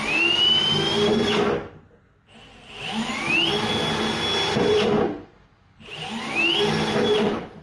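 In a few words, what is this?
cordless drill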